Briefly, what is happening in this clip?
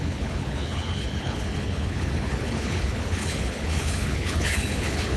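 A CSX freight train's hopper and gondola cars rolling slowly past, a steady low rumble of wheels on rail. Scattered metallic clanks and several brief high-pitched wheel squeals come through it.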